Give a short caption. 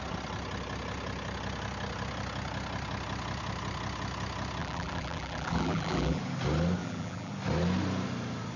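Caterpillar C12 inline-six diesel truck engine idling steadily.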